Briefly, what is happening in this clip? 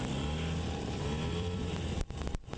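1974 Johnson 6 hp two-cylinder two-stroke outboard running in gear.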